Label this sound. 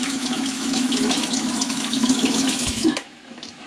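water tap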